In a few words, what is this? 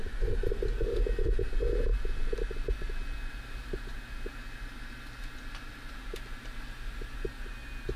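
camera handling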